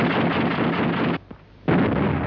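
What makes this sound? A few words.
gunfire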